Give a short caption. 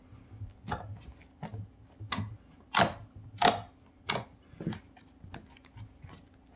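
Slime being squeezed, stretched and poked by hand, making irregular wet clicks and pops.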